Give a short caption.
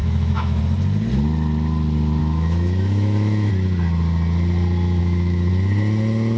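Turbocharged 1JZ-GTE straight-six in a Holden VB Commodore idling steadily.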